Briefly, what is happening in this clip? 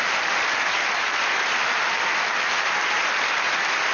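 Large concert-hall audience applauding steadily.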